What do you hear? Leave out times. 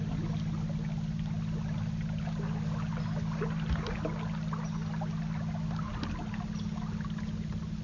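Mercury outboard motor running at low speed, a steady low hum, with water trickling and washing past the hull.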